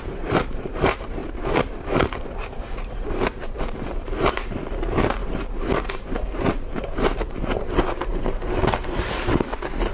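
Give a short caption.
Close-miked crunching of dry, crisp shaved blender ice as it is bitten and chewed.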